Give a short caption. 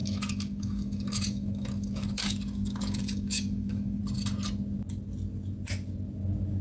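Scattered sharp clicks and metallic clinks of small die-cast metal parts and tools being handled on a hard work surface as a model car is taken apart. The taps come irregularly, about a dozen of them.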